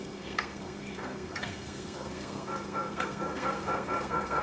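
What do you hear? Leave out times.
Fork and spoon turning chicken and potato stew in a clay güveç pot: scattered sharp clicks and scrapes of metal against the pot over a soft sizzle of the hot food.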